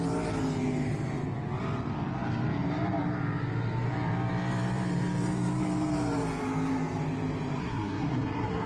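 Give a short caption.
Winged sprint car engine lapping a dirt oval, its note repeatedly rising and falling.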